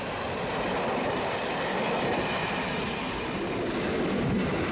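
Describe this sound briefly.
Trains passing close by, their wheels rumbling and clattering over the rails.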